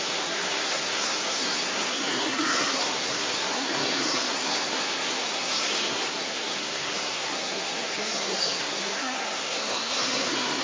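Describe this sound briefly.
Steady rushing noise like running water.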